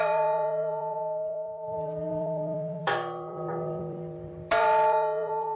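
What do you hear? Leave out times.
Church tower bells rung by hand in a repique, the clappers struck against the bells, not swung.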